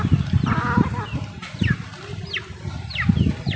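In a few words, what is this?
chicken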